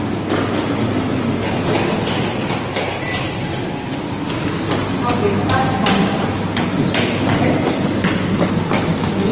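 Indistinct murmur of people's voices, with a series of sharp clicks in the second half.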